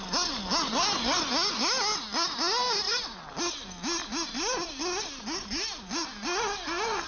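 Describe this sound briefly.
Two-stroke glow-fuel engine of a nitro RC buggy (FX engine) screaming at high revs.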